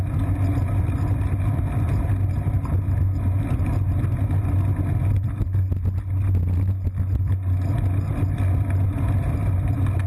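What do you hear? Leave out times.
Steady, loud low rumble from a seat-post-mounted GoPro Hero 2 on a moving bicycle: road vibration through the mount and wind on the camera housing, with a strong low hum.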